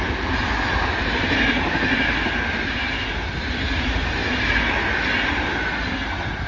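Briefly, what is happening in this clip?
CP Class 5600 electric locomotive hauling an Intercidades train of coaches, passing at speed.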